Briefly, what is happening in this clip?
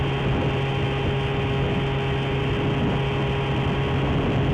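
Bixler II RC plane's electric brushless motor and pusher propeller running steadily at high throttle, a loud whine heard close up from a camera on the airframe.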